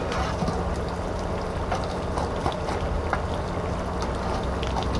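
Hot coals being shovelled onto the lid of a cast iron camp oven, with a few sharp clicks of coals and the metal shovel against the iron, over a steady low rumble.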